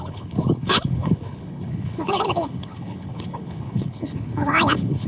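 Livestock bleating: two quavering bleats about two and a half seconds apart, the second the louder, with a shorter rising cry about half a second in.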